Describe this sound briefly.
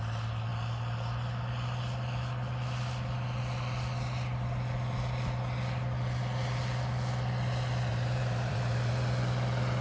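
International Harvester 5488 tractor's turbocharged six-cylinder diesel running under load while pulling a field implement, growing steadily louder as it approaches.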